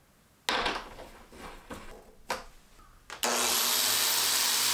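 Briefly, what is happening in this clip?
Sharp clicks and knocks as wooden and metal parts are fitted together.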